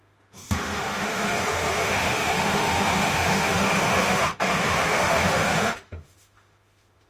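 Hand-held gas blowtorch burning steadily as it shrinks heat-shrink sleeving over a crimped cable joint. The flame's noise starts about half a second in, cuts out for an instant about four seconds later, and stops about six seconds in.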